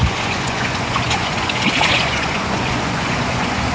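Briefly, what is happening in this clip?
A hooked bream splashing at the surface of shallow water as it is drawn in to the bank.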